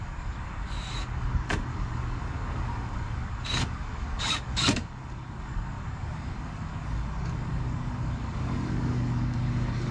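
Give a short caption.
A steady low motor hum.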